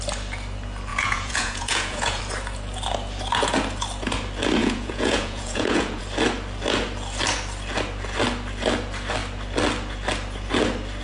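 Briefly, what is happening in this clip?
Hard ice being bitten and chewed.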